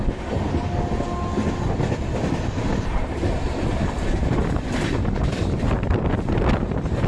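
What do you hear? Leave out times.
A moving passenger train heard from its open doorway: the coach makes a loud, steady running noise on the track.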